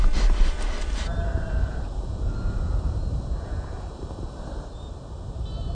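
Sheep bleating faintly in the distance, a few short calls over a low steady rumble. In the first second, a brief spell of short rustling and knocking sounds.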